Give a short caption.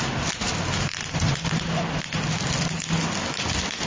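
Bubble wrap squeezed and twisted by hand, its bubbles popping in irregular sharp snaps over the crinkling of the plastic.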